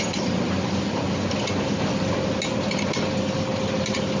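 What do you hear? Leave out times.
Scattered light metallic clicks and clinks of a hex key and cast-iron parts being handled and fitted on a restored woodworking planer's feed roller assembly.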